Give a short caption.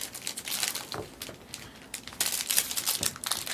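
Foil wrappers of Panini Select trading-card packs crinkling as the packs are handled and pulled from the box, in irregular bursts of rustling.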